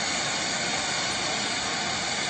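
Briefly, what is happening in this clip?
Ridable-scale live-steam locomotive blowing steam hard from a valve low on its boiler, a steady, loud hiss that holds unbroken throughout, the sound of a boiler blowdown.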